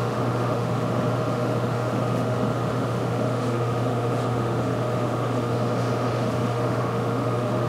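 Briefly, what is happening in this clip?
Steady low hum of diesel locomotive engines running, with several constant tones above it and a light hiss.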